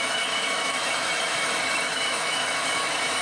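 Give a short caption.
Circa-1948 Gorton 8-1/2D vertical milling machine face-milling an aluminum casting: a steady whine of several high tones over the hiss of the cut.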